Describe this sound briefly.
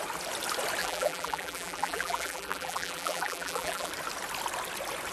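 Running water flowing steadily, an even dense wash with hardly any low rumble.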